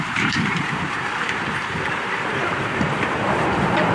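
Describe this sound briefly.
Outdoor show-jumping ring ambience: indistinct spectator voices with a few scattered hoofbeats of a horse cantering and jumping on turf.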